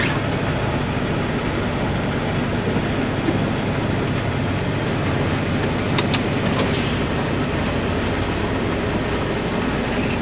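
Semi-truck's diesel engine running at low speed, heard inside the cab as a steady rumble, with a couple of short clicks about halfway through.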